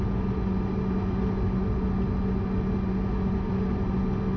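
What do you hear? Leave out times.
Steady cabin drone of a CRJ-200's rear-mounted GE CF34 turbofans at taxi power, heard from inside the cabin: an unchanging low hum with a fainter high whine over a rumble.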